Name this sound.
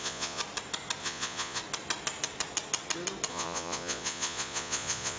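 laser welder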